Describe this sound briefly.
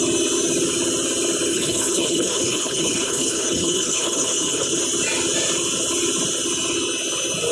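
Water flowing steadily into an IFB Senator Aqua SX front-load washing machine through its inlet valve as it fills.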